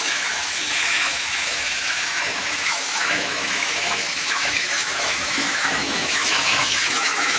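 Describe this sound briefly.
Water spraying steadily from a hand-held hose nozzle onto plastic vacuum cleaner parts in a sink, splashing as they are rinsed.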